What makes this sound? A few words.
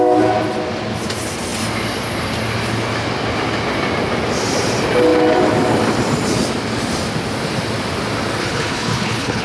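train horn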